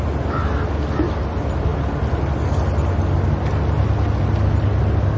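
Seaside ambience: a steady low rumble of wind and surf, with a brief gull call about half a second in.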